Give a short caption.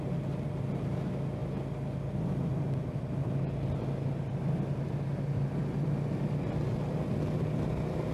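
Riding noise from a moving vehicle on a highway: a steady engine hum mixed with wind noise, rising slightly in pitch.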